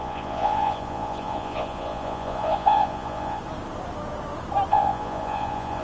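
Swans calling on the water: short honking calls from several birds, scattered and overlapping, with the loudest ones in quick pairs about two and a half and four and a half seconds in.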